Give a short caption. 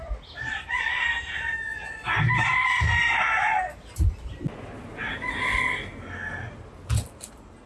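Roosters crowing several times.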